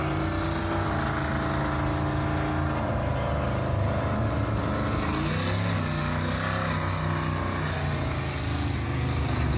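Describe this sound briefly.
Monster truck engine running loud and revving, its pitch holding high, dipping.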